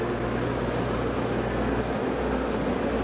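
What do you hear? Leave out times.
JR Kyushu 783 series electric train at the platform, giving a steady low hum from its onboard equipment.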